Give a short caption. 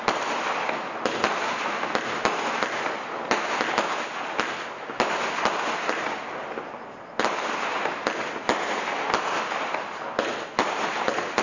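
Standard Fireworks Gladiator cake firing, a rapid run of sharp launches and bursts over a continuous hiss.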